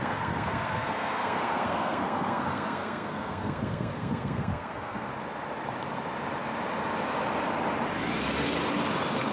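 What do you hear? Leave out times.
Road traffic: the steady hiss of cars passing.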